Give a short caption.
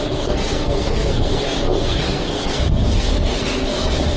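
Blackboard duster rubbing across a chalkboard, wiping off chalk in uneven strokes.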